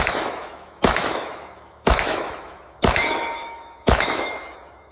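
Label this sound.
handgun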